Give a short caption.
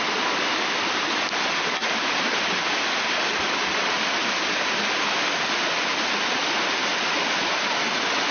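Steady rushing and splashing of a waterfall: several thin cascades spilling down a layered rock face into a shallow pool.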